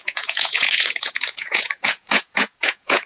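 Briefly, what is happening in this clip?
Oreo biscuits being crushed inside their sealed plastic packet by quick repeated blows of a heavy steel pestle.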